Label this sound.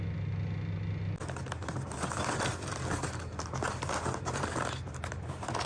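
snack bag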